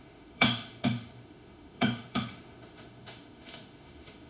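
Hard tableware knocking and clinking at the table: sharp taps with a short ring, mostly in pairs about half a second apart, then lighter ticks in the second half.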